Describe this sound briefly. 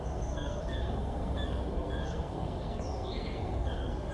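Small songbirds singing in a forest.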